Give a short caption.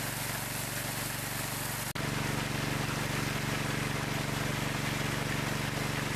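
A small engine running steadily, with a hiss over its hum.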